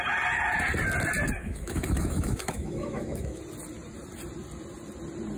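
A held gamecock rooster squawking loudly for about a second and a half, followed by a few low knocks and rustling as it is handled.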